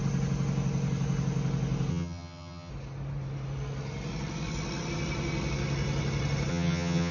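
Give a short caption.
Peterbilt 379's diesel engine running steadily under way, heard from inside the cab.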